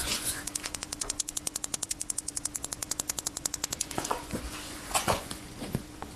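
BMW E46 rear ultrasonic parking (PDC) sensor clicking rapidly and evenly, about ten clicks a second, with the ignition on and the car in reverse; audible clicking shows that the sensor is working. The clicking stops about four seconds in, followed by a few faint taps of fingers on the bumper.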